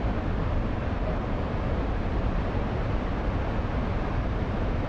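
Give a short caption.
Steady, loud rushing noise of Jog Falls, many broad streams of the Sharavati river plunging in heavy flow, strongest at the low end and unchanging throughout.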